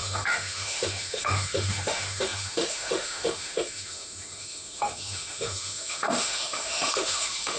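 Wooden spatula knocking and scraping against an aluminium pot while stirring stuffed brinjals frying in tomato-onion masala, over a steady sizzle of hot oil. The knocks come about three a second, pause briefly about four seconds in, then return as a few louder strikes.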